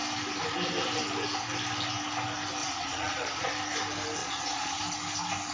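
Aquarium filter and aeration running: a steady rush of circulating water and bubbling, with a steady low hum underneath.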